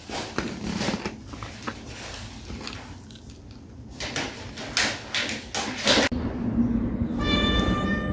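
A Siamese cat meowing twice near the end, two high, steady calls about two seconds apart, after faint rustling and clicks.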